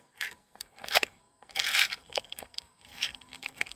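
Handling noises from a chili pepper and a pocket tape measure being readied to measure it: scattered sharp clicks, a short rasping burst about halfway through, then more small clicks and rustles.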